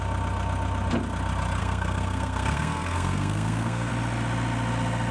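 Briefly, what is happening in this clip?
ASV RC-85 Posi-Track compact track loader's diesel engine running.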